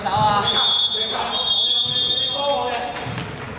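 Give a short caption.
A basketball bouncing on a hardwood gym floor during play, with sneakers squeaking in short high squeaks, echoing in a large sports hall.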